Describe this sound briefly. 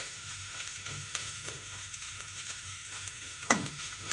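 Sliced onions and garlic sizzling in hot oil in a karai. A spatula scrapes and knocks against the pan several times as they are stirred.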